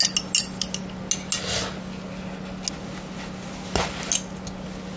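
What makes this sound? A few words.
pliers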